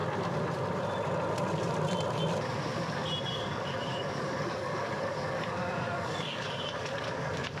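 Stainless-steel rotary drum poultry plucker running with a scalded duck inside, the spinning drum giving a steady, loud churning rumble as it strips the feathers. The noise eases off near the end as the plucking finishes.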